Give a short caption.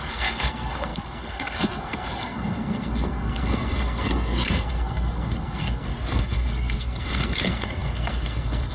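A hand handling an insulated delivery bag and the crumpled fabric or packaging in it.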